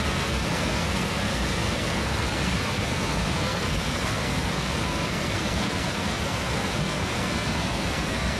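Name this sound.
river cascade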